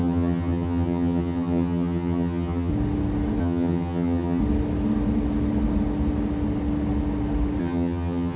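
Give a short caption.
GO Transit bus cruising at highway speed, heard from inside the cabin: a steady drone of engine, drivetrain and tyres on the road.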